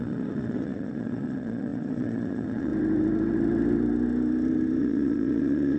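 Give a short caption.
Jawa motorcycle engine running under way, heard from on the bike.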